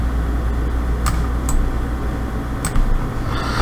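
Three faint, sharp computer mouse clicks, two close together just past a second in and one near three seconds, over a steady low electrical hum.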